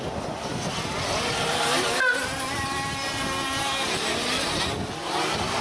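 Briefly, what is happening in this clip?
Several small nitro engines of 1/8-scale RC off-road buggies running at high revs. Their pitches overlap and rise and fall as the cars accelerate and brake around the track.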